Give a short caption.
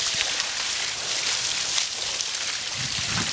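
Water from a garden hose spraying onto an elephant's wet hide and splashing onto the wet ground, a steady hiss.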